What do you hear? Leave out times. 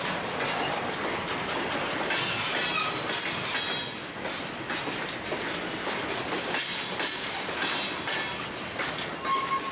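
Empty covered hopper cars of a freight train rolling past.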